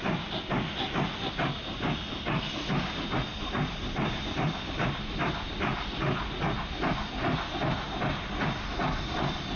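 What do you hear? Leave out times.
NSWGR 59 class 2-8-2 steam locomotive 5917 getting under way with steam blowing from its open cylinder drain cocks.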